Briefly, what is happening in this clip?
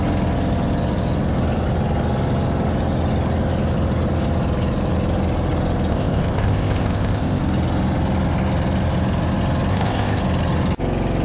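Outrigger bangka's inboard engine running steadily under way, loud and close.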